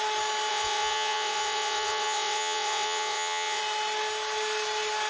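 Handheld rotary multitool fitted with a wire brush, running at a steady speed with a steady whine.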